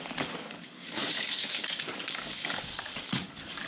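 Footsteps and shuffling on gravel fill, with scattered small clicks and a single sharper knock about three seconds in.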